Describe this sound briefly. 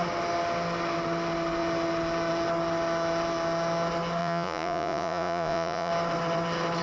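Electric motor and propeller of a FlyZone Super Cub RC plane in flight, a steady whine with slight wavers in pitch.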